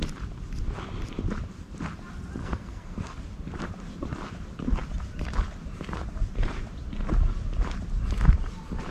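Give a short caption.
Footsteps of a person walking along an asphalt road at a steady pace, each step a short scuff or click.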